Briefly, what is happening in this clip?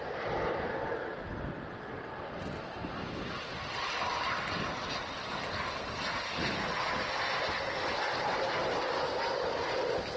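Eurofighter Typhoon's twin EJ200 turbofan engines as the jet rolls along the runway: a steady jet engine noise.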